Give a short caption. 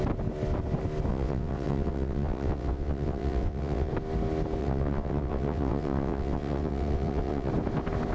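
Yamaha outboard motor driving an aluminium Kazanka boat at speed, with wind on the microphone and water spraying off the hull.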